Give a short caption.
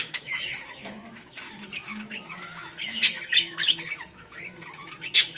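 Caged budgerigars and lovebirds chirping and chattering on and off.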